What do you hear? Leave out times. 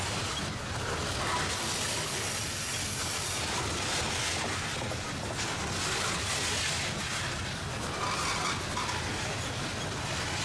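Loaded coal hopper cars of a freight train rolling past close by: a steady low rumble of steel wheels on the rails with occasional clacks.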